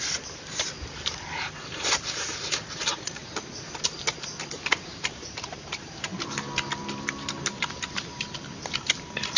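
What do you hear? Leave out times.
Close-up eating sounds: irregular sharp mouth clicks and lip smacks as grilled fish is chewed and picked apart by hand.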